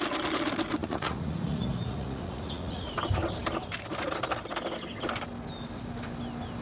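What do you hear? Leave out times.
Phillips screwdriver backing out screws from a Vespa LX's plastic glovebox and legshield panels: irregular clicks, ticks and scrapes of the driver and screws, with knocks from the plastic panels.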